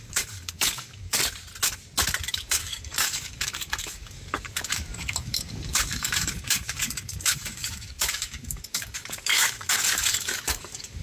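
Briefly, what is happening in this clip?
Shoe soles and heels stamping on the pieces of a toy tanker truck on concrete.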